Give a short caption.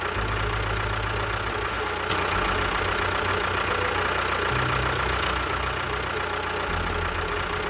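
Tractor engine running at idle, with a low steady beat.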